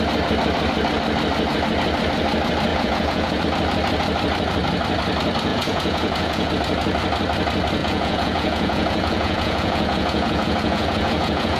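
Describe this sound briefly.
Engine of a homemade 'grandong' dump truck idling steadily, with a rapid, even pulsing knock.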